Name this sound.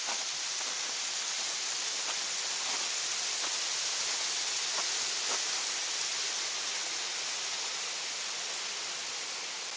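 stream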